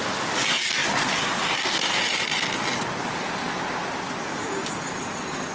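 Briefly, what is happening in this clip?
Wet towel mop scrubbing the hot floor of a wood-fired cob oven.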